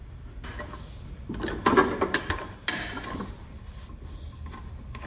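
Metal clicks and knocks of a wrench and copper brake line being handled at the master cylinder's fittings, a short burst of them about one and a half to three seconds in.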